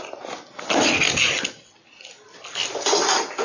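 Cardboard box being cut and pulled open by hand: scraping and rustling of the tape and flaps, in two louder bursts, about half a second in and about two and a half seconds in.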